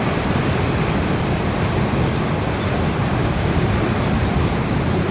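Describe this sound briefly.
Steady rushing of water, an even noise with no distinct calls standing out.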